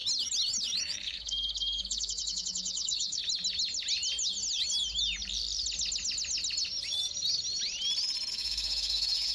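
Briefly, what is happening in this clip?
Domestic canary (canário belga) singing continuously: fast trills and rolls of high, rapidly repeated notes, one phrase running straight into the next.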